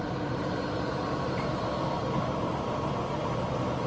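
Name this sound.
lathe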